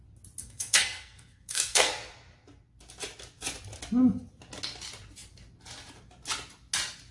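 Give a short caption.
Tape being pulled off a roll in short rips and pressed around a flexible aluminum foil dryer vent duct, with crinkling of the foil as it is handled: a string of sharp crackles and clicks.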